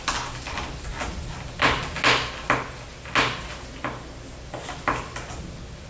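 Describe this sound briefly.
Irregular small clicks and taps of a screwdriver working the screws out of a Dell XPS laptop's aluminium bottom panel, metal ticking against metal.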